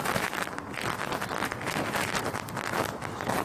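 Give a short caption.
A hand squeezing and pressing crumbly, ghee-moistened urad dal and jaggery powder into a laddoo ball.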